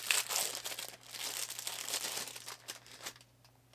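Thin plastic food wrapper crinkling and tearing as a packaged bread roll is pulled open by hand. The crackling stops a little over three seconds in.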